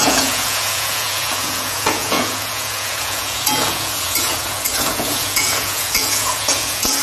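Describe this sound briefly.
Boiled peas and potato cubes sizzling in hot oil and fried spice paste in a metal karahi, while a spatula scrapes and clicks against the pan as they are stirred in to coat them in the masala. The clicks come thick and fast.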